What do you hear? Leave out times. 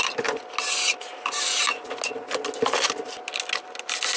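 Hand assembly of a metal-frame nightstand: the metal tubes and wood-look shelf panels knock, scrape and click as they are handled and fitted together, with small hardware rattling. The knocks come irregularly, over a faint steady hum.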